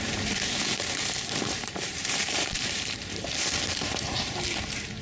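Dry dead vegetation crackling and rustling underfoot as someone walks through last season's dry grass, a dense run of small crunches and snaps.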